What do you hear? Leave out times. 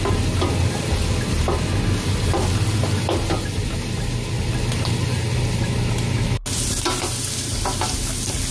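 Diced onions sizzling in oil in a stainless steel pan while being stirred with a wooden spatula, with frequent light clicks and scrapes of the spatula against the pan.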